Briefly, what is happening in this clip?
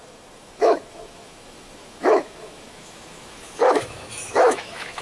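A dog barking in single barks, nine in all.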